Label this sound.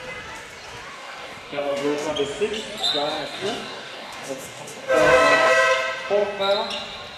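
buzzer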